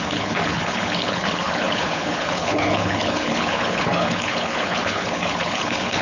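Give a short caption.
Chicken and potato curry bubbling in a frying pan as it is stirred with a wooden spatula.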